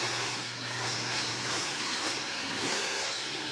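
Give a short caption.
Several radio-controlled off-road buggies racing on a dirt track, their motors whining up and down in pitch as they accelerate and brake. A steady low hum runs beneath.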